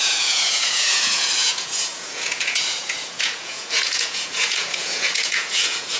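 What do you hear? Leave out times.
Rolled-paper tube wrapped in packing tape being slid off the rod it was formed on.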